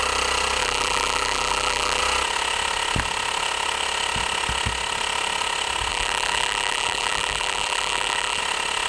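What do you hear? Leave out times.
Homemade 10cc pressurized rhombic-drive Stirling engine and its attached generator running steadily at about 2,100 rpm under electrical load, a continuous mechanical clatter.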